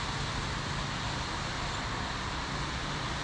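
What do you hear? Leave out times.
Steady traffic noise from cars driving on a wet road.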